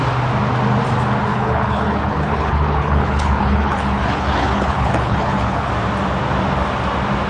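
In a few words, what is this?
car engine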